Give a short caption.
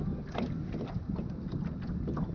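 Wind buffeting the microphone, with small waves slapping against the boat's hull in irregular short knocks.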